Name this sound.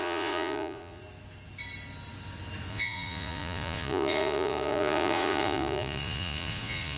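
train horn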